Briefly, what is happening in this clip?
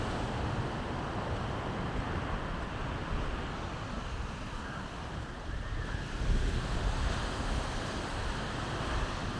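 Ocean surf washing below the cliffs, with wind rumbling on the microphone; the sound swells and eases without a break.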